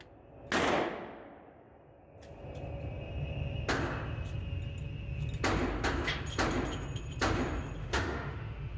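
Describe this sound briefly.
Repeated gunshots ringing on in the echo of an indoor range: a Kar98k bolt-action rifle in 8mm Mauser firing among shots from other lanes.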